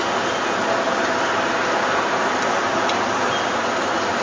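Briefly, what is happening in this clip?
Steady city traffic noise, an even wash of road sound with no distinct events.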